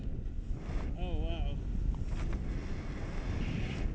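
Wind rumbling over the camera microphone as a tandem paraglider launches off the snow and becomes airborne, with one short wavering vocal call a little over a second in.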